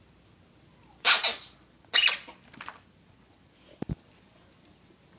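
A bull terrier gives two short, hoarse barks about a second apart, then a softer one, followed later by a brief knock.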